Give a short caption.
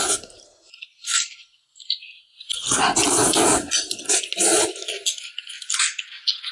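Hot and sour noodles (suanlafen) being slurped and chewed close to the microphone, in a string of short noisy bursts with pauses between them.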